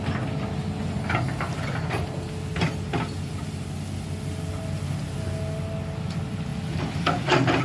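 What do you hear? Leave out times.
Hitachi amphibious excavator's diesel engine running steadily under digging load, with a faint steady hydraulic whine over it and repeated knocks and clanks from the boom and bucket as it scoops mud from the canal.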